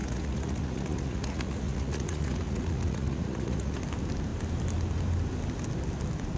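Outdoor city ambience in light rain: a steady low rumble under an even hiss, with scattered faint ticks.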